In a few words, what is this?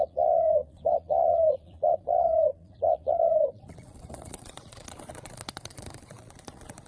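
dove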